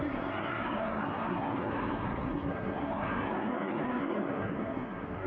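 Airbus A320 airliner's twin turbofan engines at full power as it climbs away after takeoff: a steady jet rumble that slowly fades toward the end.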